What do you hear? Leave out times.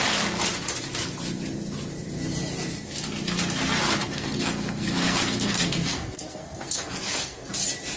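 Metal spoon clinking and knocking against a stainless steel saucepan as rice vermicelli is stirred into boiling water, in many separate irregular clinks.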